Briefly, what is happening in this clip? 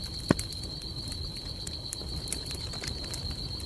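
Sparse, sharp, isolated clicks, about a dozen at irregular times, over a faint steady hiss and a thin high whine.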